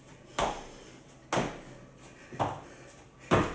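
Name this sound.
taps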